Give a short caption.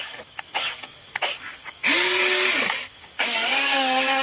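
Electric motors of a toy RC excavator whining as the boom, arm and bucket move, the pitch stepping up and down as each motion starts and stops.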